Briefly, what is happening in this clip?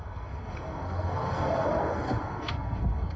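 Handling noise from hands working around a car's suspension strut.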